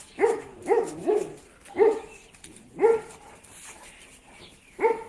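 Kangal dog barking about seven times in short, separate barks, each one dropping in pitch, the last three spaced a second or more apart.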